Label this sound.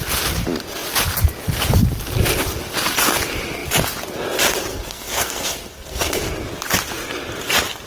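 footsteps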